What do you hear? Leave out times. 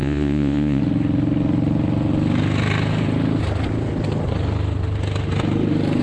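Motorcycle engine running under way, its note rising and falling again and again as the throttle is opened and closed, with wind noise over the microphone.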